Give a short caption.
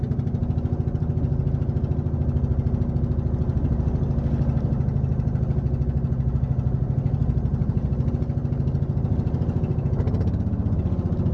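A small boat's engine running steadily and loudly at an even speed, a constant low hum.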